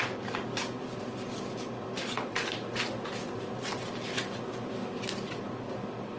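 A deck of oracle cards being shuffled by hand: soft, irregular papery card clicks, in short flurries near the start and again about two to three seconds in, over a steady low hum.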